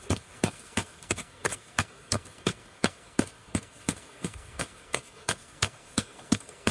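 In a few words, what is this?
hoe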